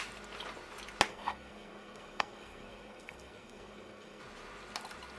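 Metal fork clicking and scraping against a plastic plate while scooping up food: a handful of short sharp clicks, the loudest about a second in, over a faint steady hum.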